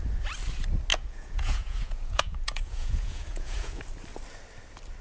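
Wind buffeting the microphone in a steady low rumble, with a few sharp clicks, the loudest near the end.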